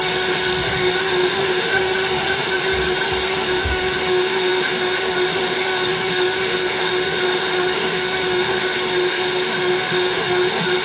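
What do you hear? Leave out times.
Vitamix blender blending ice, mango and coconut milk.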